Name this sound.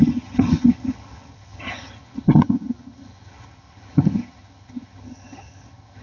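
handling noise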